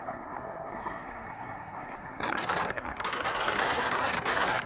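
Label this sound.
wind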